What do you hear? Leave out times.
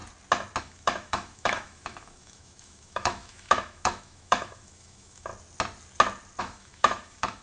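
Wooden spatula scraping and knocking against a nonstick wok as a block of butter is pushed around to melt.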